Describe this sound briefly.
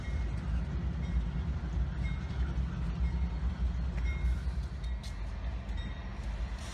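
GE Dash 8 diesel locomotives running close by with a steady low engine rumble. Faint short high squeaks come and go over it.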